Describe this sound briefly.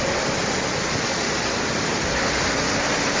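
Hurricane wind and driving rain.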